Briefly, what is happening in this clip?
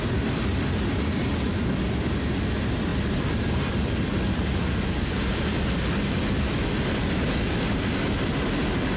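Freight train cars rolling steadily past on the rails: a long mixed string of covered hoppers, boxcars and tank cars.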